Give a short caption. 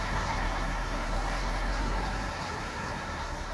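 Diesel dump truck engine running and pulling through shallow river water over rushing water.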